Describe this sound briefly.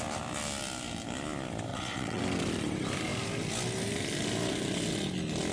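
Several street motorcycles revving and riding past close by, their engine pitch rising and falling over and over as they accelerate.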